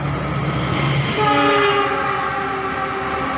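Diesel locomotive horn sounding one long blast, starting about a second in and fading out about two seconds later, over the steady low rumble of a container freight train.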